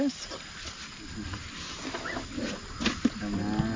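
Asian elephant being hand-fed, with faint breaths from its trunk and the sounds of it eating. A brief low human murmur comes near the end.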